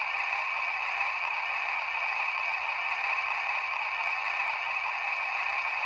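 Sound decoder of a Trix H0 model of the DB class 724 railcar playing its diesel engine running sound through the model's small loudspeaker. It is a steady, thin engine drone with no bass.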